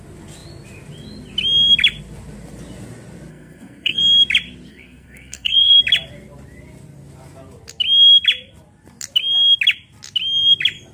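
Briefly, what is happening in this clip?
Caged prenjak songbird calling persistently.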